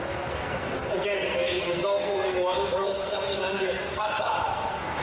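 A raised voice calling out for about three seconds over the steady hubbub of a busy sports hall.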